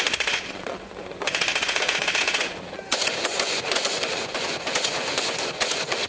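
Sustained automatic gunfire in a firefight: rapid strings of shots, briefly thinning about a second in and again near three seconds.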